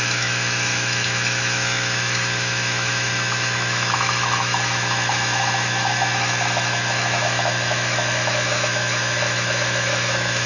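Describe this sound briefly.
Bean-to-cup coffee machine brewing into a mug.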